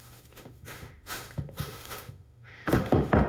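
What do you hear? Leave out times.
Hands rustling crinkle-cut paper shred and handling things inside a cardboard gift box.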